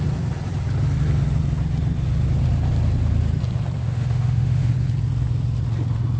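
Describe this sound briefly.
Pickup truck engine idling close by, a steady low hum.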